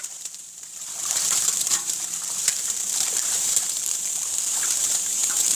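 Many small fish flopping and splashing in shallow water inside a drawn fishing net, a patter of small splashes and ticks over a steady high hiss.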